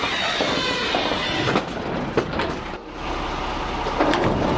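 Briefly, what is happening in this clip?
Heavy vehicle running steadily.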